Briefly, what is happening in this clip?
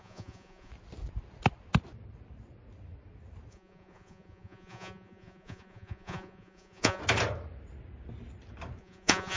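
Pliers working on wire fencing.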